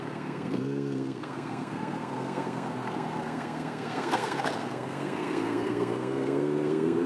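A road vehicle's engine passing close by about four seconds in, then revving up with a steadily rising pitch as it accelerates away; a shorter rise in engine pitch comes about a second in.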